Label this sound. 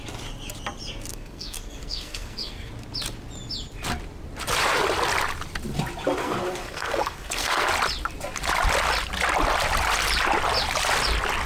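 water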